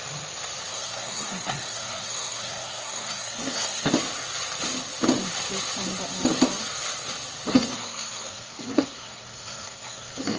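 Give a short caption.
Rice vermicelli sizzling in a wok as it is stirred and tossed with a silicone spatula.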